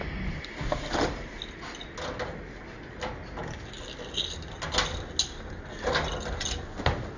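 A string of irregular sharp clicks and knocks, about a dozen, unevenly spaced.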